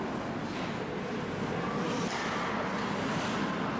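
Steady, reverberant din of an ice hockey game in an indoor rink, with skates scraping the ice now and then.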